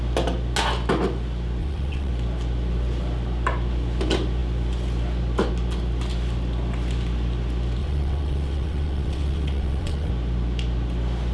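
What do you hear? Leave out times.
A steady low hum.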